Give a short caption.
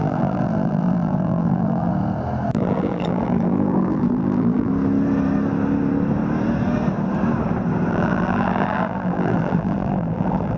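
Engines of old racing trucks revving hard, their pitch rising and falling as the trucks accelerate and slow around a dirt autocross track.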